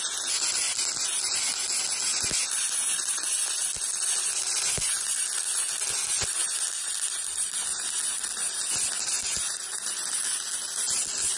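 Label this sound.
welding arc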